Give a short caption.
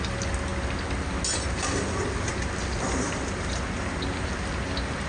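Coated chicken pieces deep-frying in hot oil in a steel karahi: a steady, dense sizzle.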